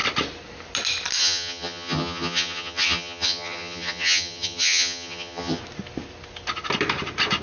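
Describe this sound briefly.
Hand tools being worked under an ATV: scattered scrapes and light metallic clicks of a wrench against metal parts.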